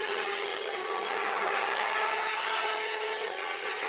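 Superbike racing motorcycle engines running at high revs, several overlapping, steady and continuous with their pitch drifting slightly.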